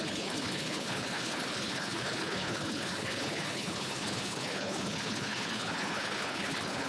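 Recorded Saturn V launch noise from the Apollo 11 launch simulation, played over a theater sound system: a loud, steady rocket-engine rumble.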